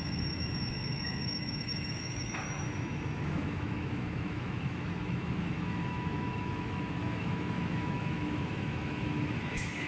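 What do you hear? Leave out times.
Steady running noise of aluminium extrusion plant machinery and conveyors.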